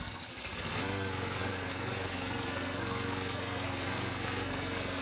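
Craftsman Gold 6.75 (190 cc) single-cylinder lawn mower engine firing up and running at a steady speed from about half a second in. It is running on a shot of carburetor cleaner with no gas in the tank, which shows that the newly fitted ignition coil makes spark and the old coil was bad.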